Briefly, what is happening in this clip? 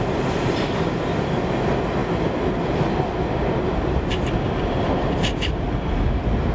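R46 subway train pulling out of the station.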